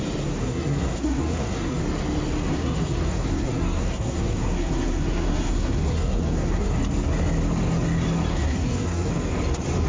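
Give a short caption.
Light-gauge steel keel roll forming machine running: the drive motor and forming rollers make a steady mechanical drone with a thin high whine over it as the steel strip feeds through.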